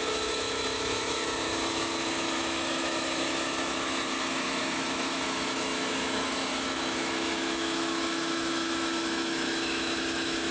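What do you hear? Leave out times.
CNC wood-turning and milling lathe running as it turns a wooden spindle.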